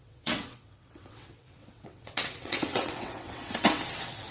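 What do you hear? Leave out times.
Knife blade slicing through the packing tape and cardboard of a shipping box.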